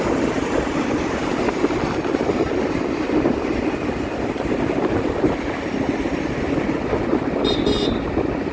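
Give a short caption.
Steady rush of wind on the microphone over the road noise of a moving vehicle at speed.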